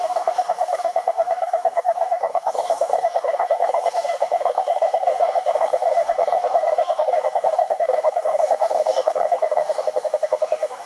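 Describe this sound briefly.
Cururu toads calling: a long, loud, pulsing low trill from two overlapping toads.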